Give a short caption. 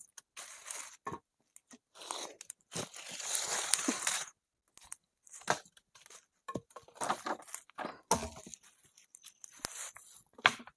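Irregular bouts of rustling and crunching broken by sharp snaps and clicks, from leaves, sticks and shelter materials being handled during shelter building.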